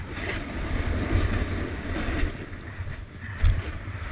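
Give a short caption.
Wind buffeting a GoPro's microphone while a rider slides down a snowy slope: the hiss and scrape of edges on snow swell and fade with each turn, over a constant low rumble. A few sharp knocks from bumps.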